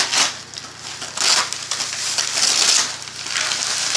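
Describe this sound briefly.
Gift wrapping paper being torn and crumpled by hand as a present is unwrapped, in irregular rustling bursts.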